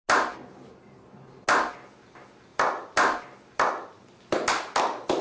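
A slow clap by a few men: single hand claps spaced a second or more apart, then speeding up into quicker clapping near the end.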